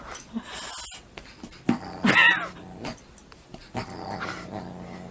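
A Siamese cat and a dog play-fighting, with growling and scuffling and a short, higher-pitched cry about two seconds in.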